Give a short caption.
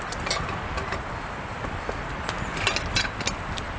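Campfire of small sticks burning.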